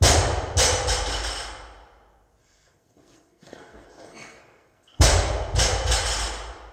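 A loaded barbell dropped on the floor from a clean, twice, about five seconds apart. Each time it lands with a loud thud, then bounces and rattles for a second or two before settling.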